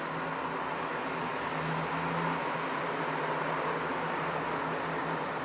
Soundscapes > Urban
A truck unloading some miscellaneous supplies for painters, a few things clatter and clang on the ground occasionally.